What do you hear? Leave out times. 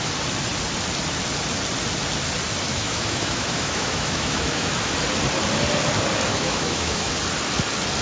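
Heavy tropical downpour hissing steadily on the road and pavement.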